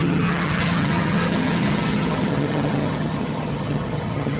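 A motor vehicle passing close by on the road, its engine loudest about half a second in and then slowly fading away.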